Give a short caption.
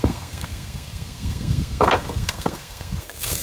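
Work at a stack of pulled wooden deck boards.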